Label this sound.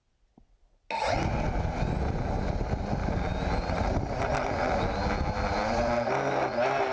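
quadcopter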